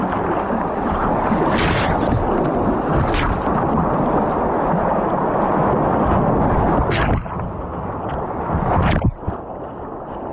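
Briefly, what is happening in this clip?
Whitewater rapids rushing and splashing against the bow of a kayak, heard close up from a camera mounted on the hull.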